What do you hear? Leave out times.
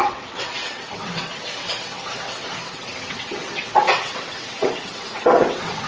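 A spatula scraping and knocking against a nonstick wok as pieces of tofu and tempeh are turned in simmering bacem liquid.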